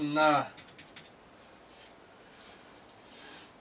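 A man's short, drawn-out hesitation sound in his voice just after the start, then quiet room tone with a few faint clicks.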